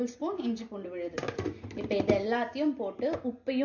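Speech: a woman talking through most of it.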